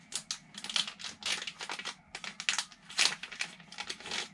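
Plastic zip-lock anti-static bag crinkling as it is handled and opened: a busy run of short, irregular crackles and rustles.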